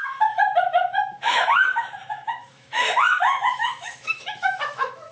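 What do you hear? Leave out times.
A woman's hyena-like laugh.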